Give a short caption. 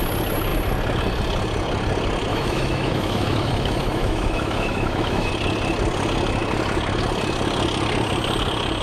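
Diesel engine of a ČKD T478-family (Class 749/751) locomotive working at the head of a passenger train, heard from a carriage window along with the wheels running on the rails, and with some wheel squeal on a curve.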